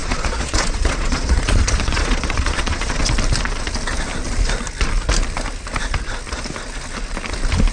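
Mountain bike riding down a rough technical trail: tyres and frame clattering over rocks and roots in a stream of sharp knocks and rattles, over a constant low rumble.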